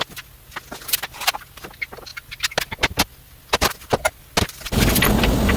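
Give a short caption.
Scattered clinks, taps and scrapes of hand tools and metal motorcycle parts being handled and fitted during assembly.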